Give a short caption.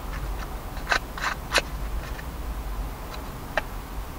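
Thin wooden model-kit pieces being pressed out of their sheet and handled.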